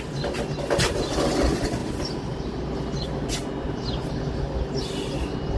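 A steady low rumble with a faint hum, and short high falling bird chirps every second or so.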